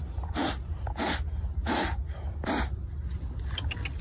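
A man blowing hard, short puffs of air onto a wild honeycomb to drive the bees off it: five forceful blows about two-thirds of a second apart, then a few faint clicks near the end.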